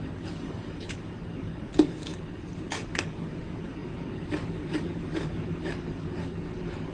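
Crunchy bites and chewing of a raw cucumber: a string of sharp crunches, the loudest about one and a half seconds in, over a low steady hum.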